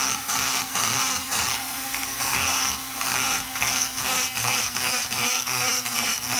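High-speed rotary grinder with a small burr cutting the intake port of an Echo CS-670 chainsaw's aluminium cylinder, in short passes that break off and resume several times a second. The burr is roughening the roof of the port on purpose, cutting small grooves into it.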